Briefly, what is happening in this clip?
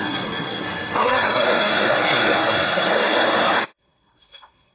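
Metal lathe running with a steel disc blank spinning in its three-jaw chuck while its face is turned.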